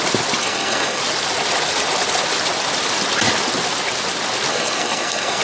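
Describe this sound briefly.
An axe splitting firewood.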